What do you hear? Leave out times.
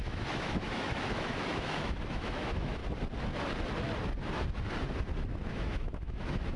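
Heavy storm surf from Hurricane Sandy breaking and washing up the beach, with strong wind buffeting the microphone in a steady low rumble.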